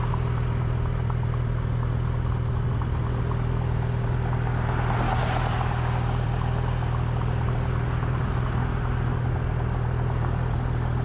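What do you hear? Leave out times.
Kawasaki Ninja ZX-10R's inline-four engine running at a steady cruise, heard from the rider's seat along with road and wind noise.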